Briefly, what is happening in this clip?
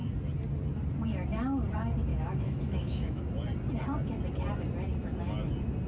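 Steady low drone of engines and airflow inside an Airbus A330 passenger cabin during the descent to landing, with faint, indistinct voices over it.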